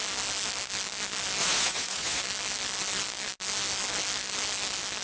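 A steady electric buzzing, static-like hiss with a brief break about three and a half seconds in, cutting off suddenly near the end.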